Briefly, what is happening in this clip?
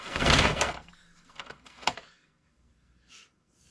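Handling noise from an all-in-one computer being tilted and turned over on a desk.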